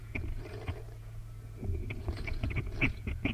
The Old Fire Station, Oxford, Oxfordshire, UK - Sonic Spindling at 'Playground on Fire'
This is the sound of my sonic spindle spinning yarn, as recorded through my little peavey mixing desk, and 'collected' by my Jez Riley French contact microphones. To explain a bit the context: 'Playground on Fire' was an event co-ordinated by my good comrade Stavroula Kounadea, which involved many artists taking over the Old Fire Station in Oxford for a day, to present myriad performances of all kinds in a day long ART extravaganza. I took this opportunity to develop the 'sonic spindling' concept which I developed in 2012, and set about turning a landing area by the stairs into a spindling performance area. My sonic spindle is a support spindle (i.e. it spins while balancing on a surface) which I made out of a double-pointed needle, some epoxy putty, and a selection of bells. I spin this device like a little spinning top inside a wooden bowl, to which I attach some contact microphones with blu-tack.